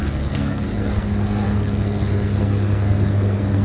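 Low, steady engine drone of a small aircraft flying over, growing gradually louder.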